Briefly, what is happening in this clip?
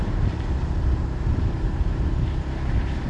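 Steady engine and road rumble of a vehicle driving along a mountain road.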